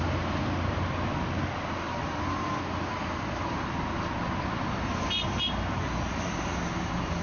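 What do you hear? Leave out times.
Hitachi Zaxis 250LCN excavator's diesel engine and hydraulics running steadily under load as it digs and loads earth into a steel tipper body.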